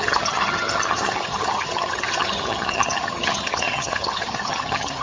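Water dripping and trickling off a wet cast net into a pond as the net is gathered, many small drips in a steady stream.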